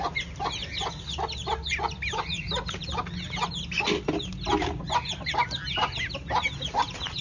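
Chicks peeping in a steady stream of short, high, falling chirps, with a hen clucking lower beneath them. A single sharp knock about three and a half seconds in.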